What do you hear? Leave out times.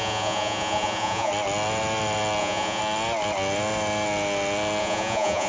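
Stihl 070 two-stroke chainsaw at full throttle, ripping lengthwise through a hard red meranti log. It runs without a break.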